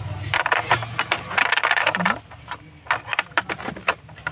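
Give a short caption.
Metal tools and parts clinking and rattling, with many sharp clicks in quick clusters.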